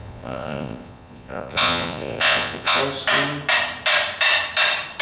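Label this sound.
bowl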